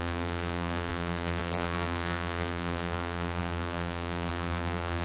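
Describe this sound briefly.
Steady high-pitched chorus of crickets and other insects over a low, even hiss.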